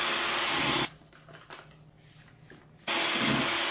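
Electric hand mixer running, its beaters whisking a thick egg-yolk and tapioca-starch batter in a steel bowl with a steady motor whir. The sound stops about a second in and the mixer runs again about two seconds later.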